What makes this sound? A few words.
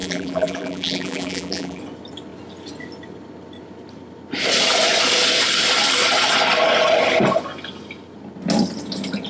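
faucet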